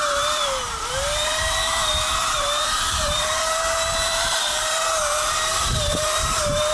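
Electric paint sprayer's motor whining steadily as it sprays enamel onto a car body. Its pitch wavers slightly and dips briefly about a second in.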